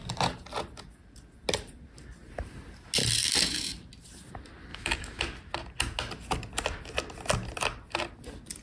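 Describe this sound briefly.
Small clicks, ticks and scrapes of a precision screwdriver turning laptop hinge screws and of hands handling the plastic case, tape and cables.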